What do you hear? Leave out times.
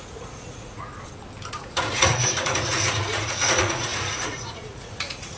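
Curds in whey being stirred by hand with a long stirring stick in a steel stockpot: liquid sloshing, with scattered light clicks and knocks of the stick against the pot.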